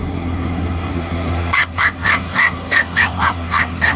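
A small dog yapping in a quick, even run of about eight short, high yaps, starting a little under two seconds in. Beneath it runs a steady low rumble.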